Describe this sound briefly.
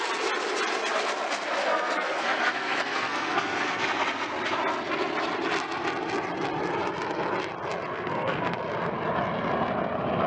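Loud, continuous jet noise of an F-35A fighter's single Pratt & Whitney F135 turbofan as it flies past and away, with slowly sweeping tones running through the noise.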